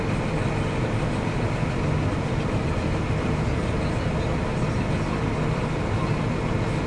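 Tractor engine running steadily at a low, even drone, heard from inside the cab.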